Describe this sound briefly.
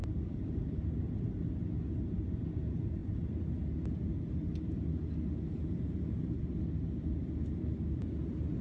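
Cabin noise inside a Boeing 737 in flight: a steady low drone of the jet engines and rushing air.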